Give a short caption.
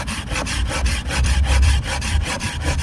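Hand saw cutting through a wooden branch in quick, even back-and-forth strokes. A few tentative strokes start the cut.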